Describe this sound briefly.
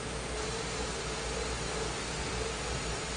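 Steady hiss of a lampworking bench torch's propane flame.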